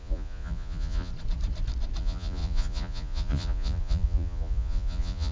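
A fishing reel clicking as line pays out to let the lure back down deep, the ticks coming faster from about two seconds in, over a steady rumble of wind on the microphone.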